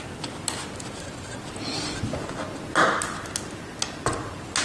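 Small sharp clicks and taps as a laptop's copper heat-pipe heatsink and fan assembly is worked loose and lifted off the motherboard. About half a dozen clicks, the loudest about three seconds in and just before the end.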